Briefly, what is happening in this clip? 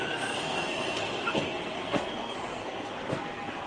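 A West Midlands Railway Class 323 electric multiple unit, two units coupled, running through the station.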